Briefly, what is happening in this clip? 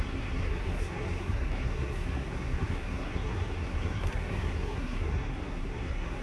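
Steady low rumble of a car driving on a snow-covered road, engine and tyre noise heard from inside the cabin, with a few faint clicks.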